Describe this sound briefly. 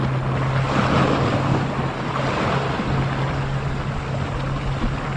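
Surf washing on the shore in slow swells, with wind noise on the microphone and a steady low hum underneath.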